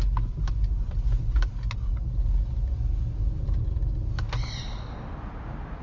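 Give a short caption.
Low engine and road rumble of a 2006 Infiniti M35 with its 3.5-litre V6, heard from inside the car as it is driven, with scattered light clicks.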